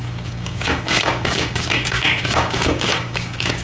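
Oracle cards being shuffled by hand, a quick irregular run of light card clicks and slaps starting about a second in and stopping just before the end.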